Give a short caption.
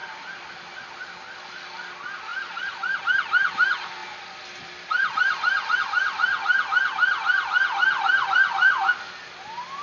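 Ambulance siren.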